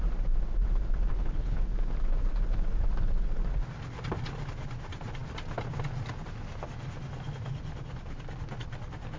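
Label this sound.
rain, rustling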